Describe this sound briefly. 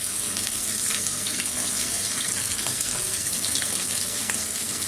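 Sliced onion sizzling as it fries in hot oil in a kadai, a steady crackling hiss.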